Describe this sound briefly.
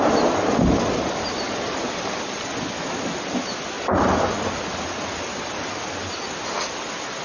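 Booms of explosions from the fighting heard across open country.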